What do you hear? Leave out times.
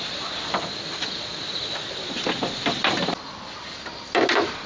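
Hollow bamboo poles knocking and clattering in scattered bursts as they are handled and laid across a bamboo roof frame, over a steady faint high-pitched whine.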